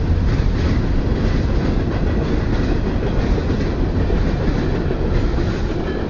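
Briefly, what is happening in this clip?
CSX mixed freight train rolling past close by: a steady rumble of steel wheels on rail with a continuous clatter of clicks as the car wheels run over rail joints.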